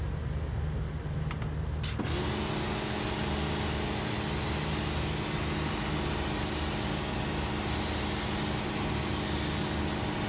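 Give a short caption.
Pressure washer blasting a water jet onto metal-mesh air-conditioner filters to wash out caked dust.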